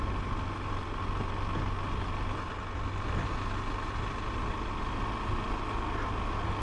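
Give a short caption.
Motorcycle engine running on the move.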